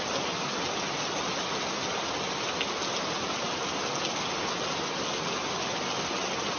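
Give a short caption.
Rain falling steadily, an even, unbroken hiss with a fine patter of individual drops.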